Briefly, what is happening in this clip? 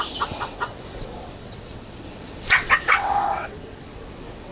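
A chicken clucking and squawking while being handled.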